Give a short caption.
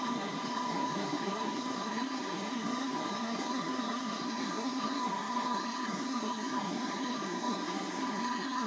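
Goodman furnace's draft inducer motor running with a steady whine.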